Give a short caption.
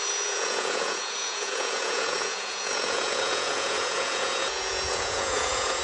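Greenworks cordless electric chainsaw running steadily and cutting into a mesquite trunk, a constant motor whine over chain noise.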